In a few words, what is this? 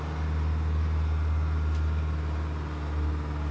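minibus engine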